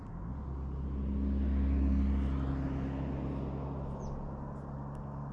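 An engine passing by: a low hum with a steady pitch that swells to its loudest about one and a half seconds in, then slowly fades.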